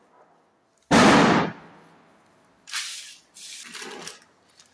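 A single loud bang about a second in that dies away over about a second, followed by two softer rustling noises.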